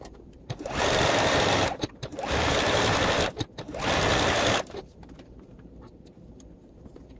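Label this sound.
sewing machine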